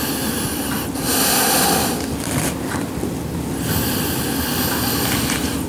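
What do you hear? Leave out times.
A person's slow, deep breathing through the nose.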